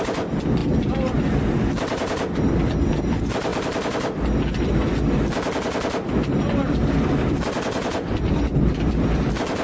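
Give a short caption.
Pedestal-mounted machine gun on a patrol boat firing repeated bursts of automatic fire.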